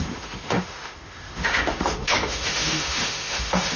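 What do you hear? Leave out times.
Packing paper and plastic wrapping rustling and crinkling as hands dig through a bucket of packing and pull out a wrapped item.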